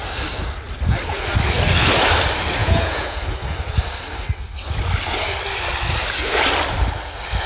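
Small waves washing up a sandy shore, swelling twice, about two seconds in and again near the end, with wind rumbling on the microphone.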